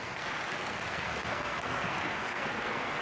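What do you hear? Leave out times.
Concert hall audience applauding to welcome the conductor before the performance.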